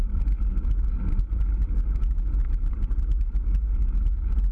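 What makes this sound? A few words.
wind noise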